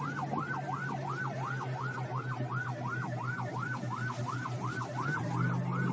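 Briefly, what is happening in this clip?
A siren wailing fast.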